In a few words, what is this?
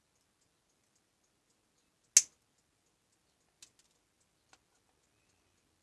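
side cutters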